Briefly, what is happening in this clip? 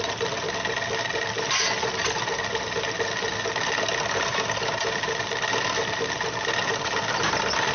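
Motor-driven sheet-metal shearing machine running and chattering as its blade chops through a steel trowel blank along a marked outline.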